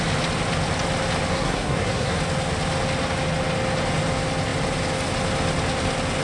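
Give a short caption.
Claas Lexion combine harvester working through the crop: engine and machinery running at a steady, unchanging pitch.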